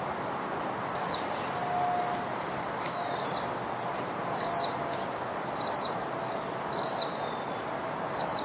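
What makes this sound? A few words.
bird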